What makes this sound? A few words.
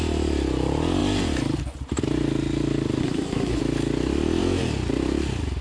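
motorcycle engine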